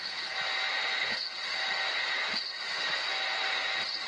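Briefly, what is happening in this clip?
An electric welding arc crackling steadily in long runs as steel is welded.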